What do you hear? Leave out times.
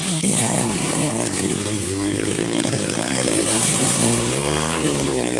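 Dirt bikes lapping a grasstrack circuit, their engines revving up and dropping back over and over as they accelerate and shift.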